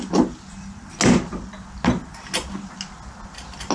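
Small metal clicks and taps from hand-fitting a cotter pin through a spreader wheel axle against its washer. The sharpest click comes about a second in, with lighter ones scattered through the rest.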